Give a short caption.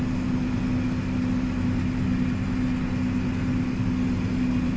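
John Deere 4755 tractor's six-cylinder turbo-diesel engine running steadily under ploughing load, heard from the cab, with a constant low drone that holds the same pitch throughout.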